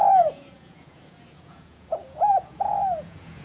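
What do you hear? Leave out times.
Spotted dove cooing: several short phrases of two to four arched coos.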